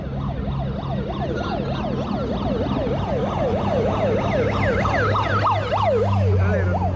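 Convoy vehicle sirens in a fast yelp, sweeping up and down about three or four times a second. A second, higher-pitched siren joins about halfway through, and a low drone underneath grows louder toward the end.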